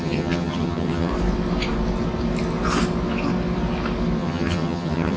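Steady hum of a window-type air conditioner's compressor, with scattered wet clicks and smacks of chewing and eating with the hands.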